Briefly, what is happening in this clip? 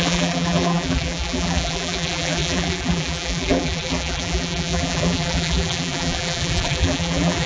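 High-pressure car-wash spray wand blasting water onto a pickup truck's body, a loud steady hiss of spray.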